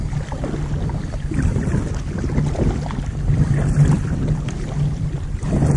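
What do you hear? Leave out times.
Small boat under way across open water, its motor running with a steady low hum, with wind noise rushing over the microphone.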